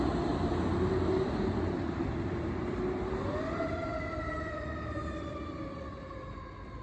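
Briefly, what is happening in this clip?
A fire engine's heavy diesel engine runs close by as the truck pulls away.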